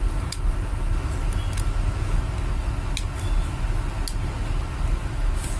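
A few small sharp plastic clicks and taps as the opened Cherry Mobile Y3 phone's housing is handled, over a steady low background hum.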